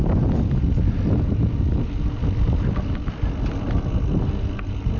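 Riding noise from a Specialized hardtail mountain bike on dirt singletrack: a steady low rumble with scattered clicks and rattles.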